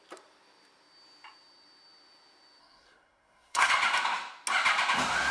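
Yamaha FJR1300 inline-four being started: two small clicks of the ignition key and a faint steady high whine with the ignition on, then near the end the starter cranks for about a second and the engine catches and settles into a steady idle.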